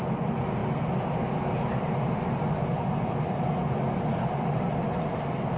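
Downtown Line metro train running at speed through a tunnel, heard from inside the car: a steady, low rumble of wheels on rail and traction equipment.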